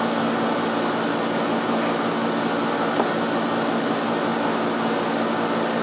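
A steady machine hum with an even hiss running underneath, and one faint click about three seconds in.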